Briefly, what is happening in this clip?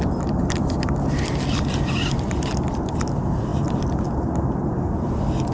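Daiwa spinning reel being cranked to retrieve a lure, a quiet grinding with small clicks, over a steady low rumble.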